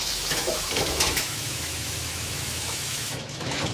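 Battered pieces of wolf-fish head sizzling in a deep-fat fryer's hot oil, a steady crackling hiss that cuts off suddenly near the end.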